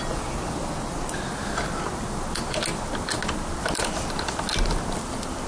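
Irregular small clicks and taps, about eight of them, the loudest about four and a half seconds in, from hand work on a motorcycle brake caliper being seated over the disc, over a steady low background.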